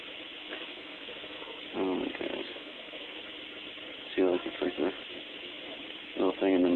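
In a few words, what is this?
voice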